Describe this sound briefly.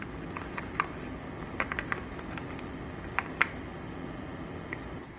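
A wooden stick stirs acrylic paint in a plastic cup, making faint scattered scraping clicks.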